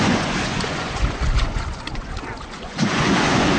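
Shore surf washing onto a sandy beach, with wind rumbling on the microphone; a wave breaks at the shoreline near the end.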